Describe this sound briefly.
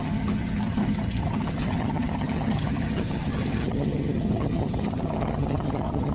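Car driving on a wet road in heavy rain, heard from inside the cabin: a steady mix of engine and tyre noise with rain pattering on the body and windscreen.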